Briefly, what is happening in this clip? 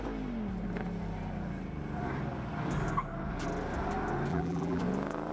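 Pickup truck engines revving hard through an autocross cone course. Engine pitch climbs and falls in long sweeps, three big ones, as the trucks accelerate and brake between cones.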